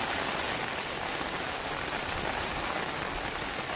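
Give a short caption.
Heavy rain falling steadily on a concrete rooftop, an even, unbroken hiss.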